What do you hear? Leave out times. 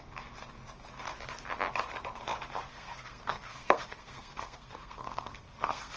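Cardboard core being worked loose by hand from the centre of a toilet paper roll: scattered crinkling and tearing of paper and cardboard, with a few sharp snaps.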